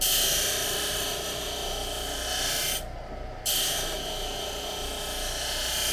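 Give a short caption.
Knife blade, held in a clamp, pressed against a spinning fine-abrasive wheel on a Baldor buffer to polish out scratches: a hissing rasp in four passes.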